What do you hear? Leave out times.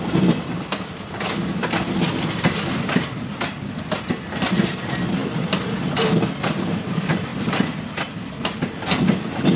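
Railway passenger coaches rolling past close by: a steady low rumble with the wheels clacking and knocking over the track many times over.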